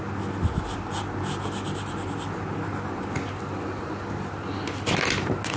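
A 2B pencil scratching faintly on textured drawing paper in short light strokes. Near the end there is a louder rustle and a few low knocks as the hand and pencil come off the page.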